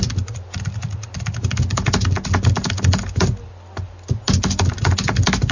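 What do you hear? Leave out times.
Computer keyboard typing.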